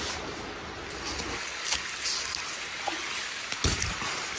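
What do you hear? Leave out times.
A tent zipper pulled open along the inner tent's door.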